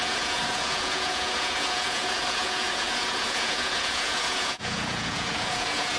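Steady running noise of concrete block-making plant machinery: a dense, even hiss with a faint steady hum, briefly cut off twice where the footage is spliced.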